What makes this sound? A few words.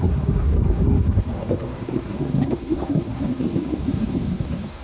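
wind noise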